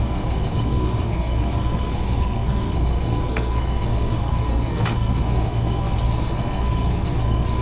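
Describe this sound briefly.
Room tone: a steady low electrical hum under a faint, steady high-pitched whine.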